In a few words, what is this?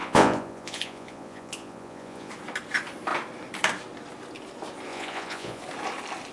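mixing bowl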